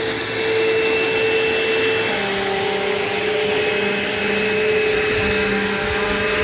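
Bissell PowerForce 3522-1 bagged upright vacuum cleaner running steadily with a constant motor hum and rush of air. About two seconds in, the motor's pitch steps down slightly.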